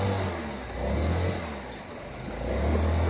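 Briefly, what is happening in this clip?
Motorcycle engine running in a shallow river: a steady low idle with a couple of dips.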